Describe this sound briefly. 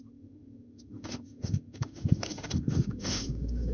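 Bubble-wrap and cardboard packaging crinkling and rustling as a handheld vacuum cleaner is lifted out of its box by hand. It makes irregular crackles.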